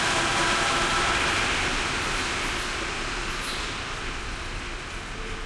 Un recorrido en la linea 9 del metro de CDMX, Mexico.
Abril 2022.
Grabado con FEL's 2x EM272 omni mics.
cdmx, field-recording, mexico